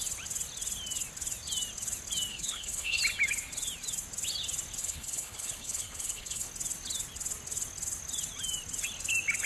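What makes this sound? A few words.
insects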